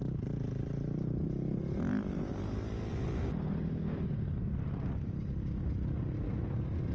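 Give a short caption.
Honda dirt bike engine running under way as it is ridden, its pitch climbing and dropping back several times as the throttle is opened and closed, with wind noise over the microphone.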